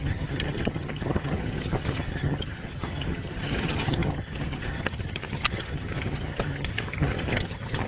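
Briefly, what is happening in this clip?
Mountain bike descending a dry dirt trail at speed: tyres rumbling over dirt and roots, with frequent sharp clacks and rattles from the bike and wind buffeting the microphone.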